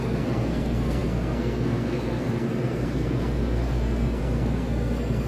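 Steady low hum of an EMU3000 electric multiple unit standing at the platform with its doors open.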